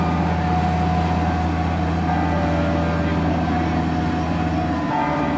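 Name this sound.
boat engine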